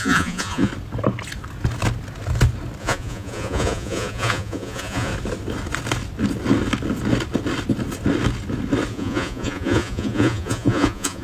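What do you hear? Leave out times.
Matcha-powder-coated ice bars being bitten and chewed close to the microphone: a continuous, irregular run of crunching with many sharp cracks of ice breaking between the teeth.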